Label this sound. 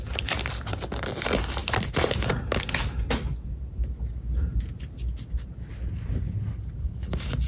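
booster pack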